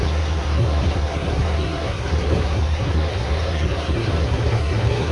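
A boat's engine running steadily with a constant low drone, under an even hiss of water and wind.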